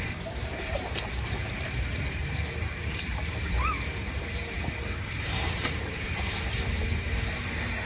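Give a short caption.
A puppy eating soggy rice and fish from a plastic bowl: small, wet chewing and smacking sounds over a steady hiss.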